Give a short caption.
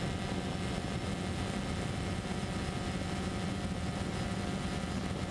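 DJI Phantom 2 quadcopter's four T-Motor MN2214 brushless motors and propellers, close to the drone-mounted camera. The motors start up suddenly and spin at idle with a steady whine.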